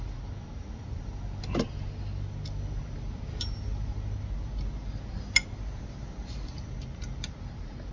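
A few sharp metal clicks and ticks from a long steel bar and socket working the cylinder head bolts of a Hyundai Matrix 1.6 engine, the loudest about two thirds of the way in. Under them is a steady low hum.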